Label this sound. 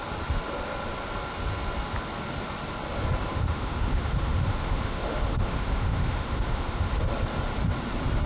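wind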